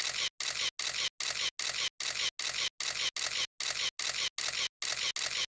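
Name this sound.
camera shutter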